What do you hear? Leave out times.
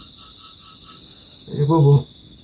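Night insects, mainly crickets, trilling steadily.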